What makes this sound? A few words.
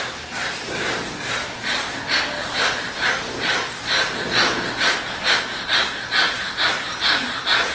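breathing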